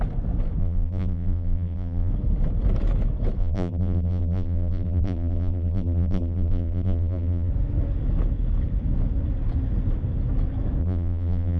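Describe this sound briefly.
Bicycle ride noise: a steady low rumble of wind and road noise on the moving camera's microphone, with frequent small clicks and rattles from the bike.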